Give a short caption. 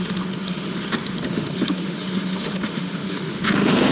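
Small fountain in a stone birdbath trickling and splashing steadily.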